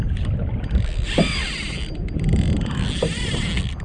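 Spinning fishing reel being cranked in two short bouts, its gears whirring, over low wind and water noise.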